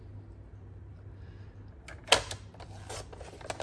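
Sliding-blade paper trimmer cutting a strip of patterned paper: a sharp click a little past halfway, then a quick run of clicks and ticks as the blade runs through.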